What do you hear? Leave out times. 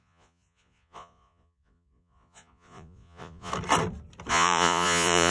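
Milwaukee Sawzall reciprocating saw cutting through car floor-pan sheet steel.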